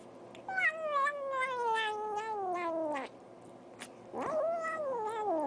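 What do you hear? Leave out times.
Kitten giving two long, wavering calls as it eats, each falling in pitch.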